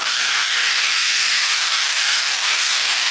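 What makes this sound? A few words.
pouring soda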